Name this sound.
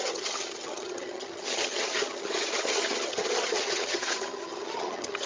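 plastic bag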